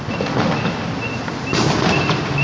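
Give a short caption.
Distant fireworks booming over a steady city rumble.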